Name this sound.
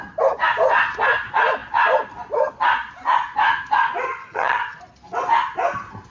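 dog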